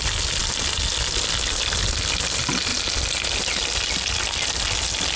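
Breaded chicken drumsticks deep-frying over medium heat in oil in an aluminium pot: a steady crackling sizzle made of many fine pops.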